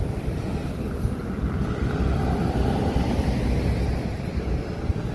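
Cars and pickups driving past one after another at low speed, a steady tyre and engine rumble that swells briefly as one passes, with wind buffeting the microphone.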